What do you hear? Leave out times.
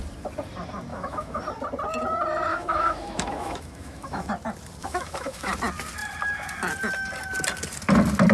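Chickens clucking, with a few sharp metal clicks of a padlock and latch early on and several louder rattles and bangs of the wooden coop door being opened.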